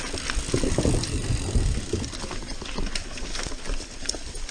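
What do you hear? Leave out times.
Mountain bike being ridden along a dirt singletrack, heard from a camera on the rider: a steady noisy rumble of tyres on dirt and leaves, with many small knocks and rattles from the bike going over the ground.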